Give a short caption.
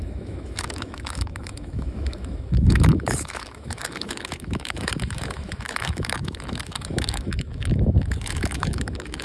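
Plastic food packets crinkling and rustling as shimeji mushrooms and bacon are handled and dropped into an aluminium mess tin.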